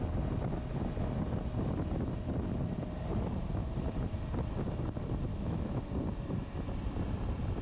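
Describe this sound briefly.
Heavy wind noise buffeting the microphone on a moving Piaggio Beverly 300 scooter, over the steady running of its single-cylinder engine. A faint whine underneath shifts in pitch now and then.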